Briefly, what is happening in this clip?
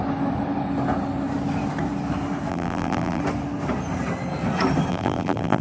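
Komatsu hydraulic excavator's diesel engine running with a steady hydraulic whine as its grapple picks scrap metal off a trailer. Several sharp metal clanks and crashes come from the scrap.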